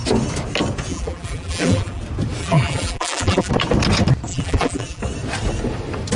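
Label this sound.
screwdriver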